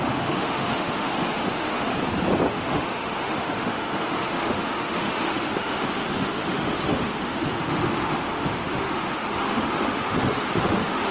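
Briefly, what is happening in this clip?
Lake Superior surf: waves breaking on the shore in a continuous rushing wash that swells and eases, with wind blowing on the microphone.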